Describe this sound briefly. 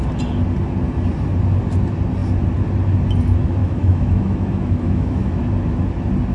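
A steady low mechanical hum, like a motor or engine running.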